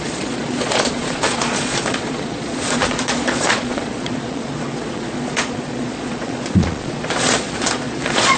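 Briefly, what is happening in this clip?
Puppies moving about on newspaper in a whelping box: scattered rustles of paper and small scratches and clicks from their claws and paws, irregular and brief, over a faint steady hum.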